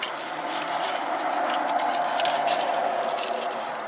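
Aluminium foil taco wrappers crinkling and crackling as they are handled and opened, in many quick irregular crackles, over a steady rushing hiss.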